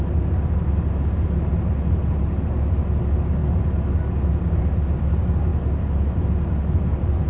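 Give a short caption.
Cummins ISL9 diesel engine of a 2011 NABI 40-SFW transit bus, heard from inside at the rear seats, running with a steady low rumble. It grows louder.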